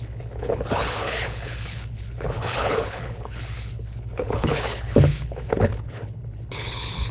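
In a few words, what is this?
sponge squeezing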